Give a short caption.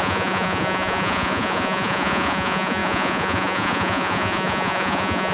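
Heavy rain falling steadily on leafy plants and bare soil, an even hiss of drops with no breaks or changes.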